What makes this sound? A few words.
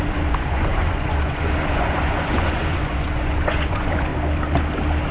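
tidal water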